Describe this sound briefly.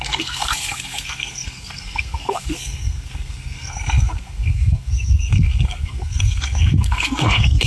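Hooked rohu splashing and thrashing at the water's surface as it is played on a rod and drawn into the shallows at the bank.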